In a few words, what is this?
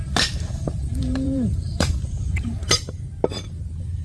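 knife chopping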